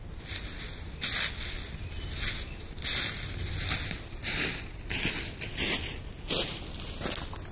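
Footsteps crunching through dry fallen leaves, about three steps every two seconds. They start about half a second in and grow louder as the walker comes close.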